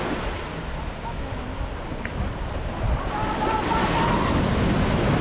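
Sea waves breaking and washing up a sandy beach, with wind buffeting the microphone; the surf swells louder in the second half. Faint voices of people are heard briefly about halfway through.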